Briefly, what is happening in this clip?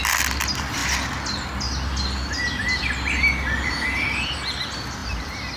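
Small songbirds chirping and twittering steadily in the background.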